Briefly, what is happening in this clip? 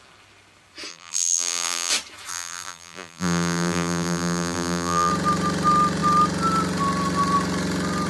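Small Mamod live-steam engine, a TE1A converted to a portable engine, running steadily with an even note.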